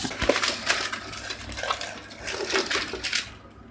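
Shredded crinkle-paper packing rustling and crackling as hands rummage through it in a cardboard box, with a few small knocks as items are handled. The rustle dies down near the end.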